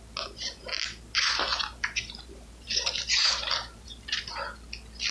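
Pages of a matte-paper CD booklet being turned and handled, making a series of short paper rustles and flicks. The loudest come about one and a half seconds in, about three and a half seconds in, and near the end.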